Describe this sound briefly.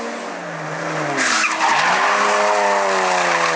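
Hillclimb race cars, among them BMW 3 Series saloons, accelerating hard through a bend one after another, engines revving up and dropping back again and again through gear changes as each car passes. Tyres squeal at times.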